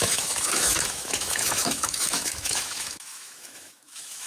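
Dry brush, leaves and twigs crackling and crunching as someone pushes through on foot, dying away about three seconds in.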